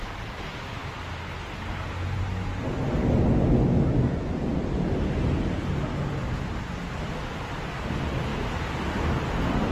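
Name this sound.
thunderstorm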